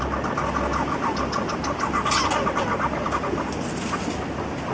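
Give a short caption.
Red squirrels scrabbling and handling peanuts on a wooden picnic table: a run of fine, rapid clicks and rustles.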